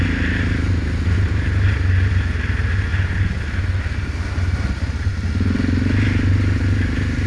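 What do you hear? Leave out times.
Suzuki KingQuad 700 ATV engine running on the move over a dirt trail. The throttle is eased off and back on a few times.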